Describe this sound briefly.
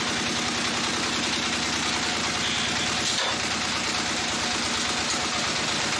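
Engine-driven sawmill bandsaw running steadily: a loud, even engine drone with rapid, regular firing pulses.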